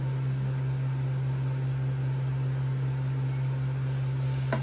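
A steady low hum with a faint hiss under it, and one light tap near the end as a small object is set down on a desk.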